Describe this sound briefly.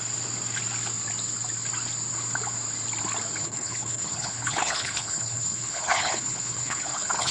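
Irregular splashes and sloshing of shallow muddy water as a person wades and works with their hands in a creek, a few louder splashes among them, over a steady high insect drone.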